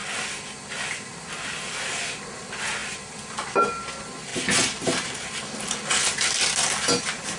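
Paintbrush strokes scratching papier-mâché paste onto a balloon and swishing in an enamel bowl, with the brush knocking the bowl in a sharp, briefly ringing clink about three and a half seconds in and a lighter one near the end.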